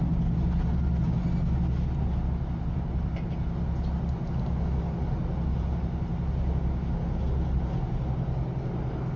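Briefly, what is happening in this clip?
Class 156 Sprinter diesel multiple unit heard from inside the passenger saloon while running.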